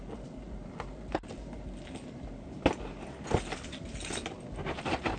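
A bunch of house keys jangling on their ring while one key picks and scrapes at the packing tape on a cardboard box. A few sharp clicks come first, then denser scratching in the second half.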